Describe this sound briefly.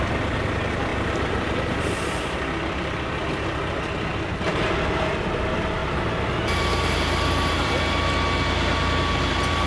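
Fire engine's diesel engine running steadily.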